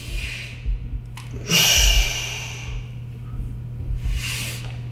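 A man breathing audibly through a banded exercise rep: three breaths, the loudest about two seconds in. A steady low hum runs underneath.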